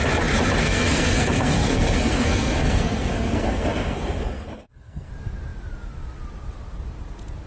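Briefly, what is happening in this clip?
Locomotive-hauled passenger train with blue České dráhy coaches passing close by: a rumble builds, the wheels clatter over the rail joints, and it fades.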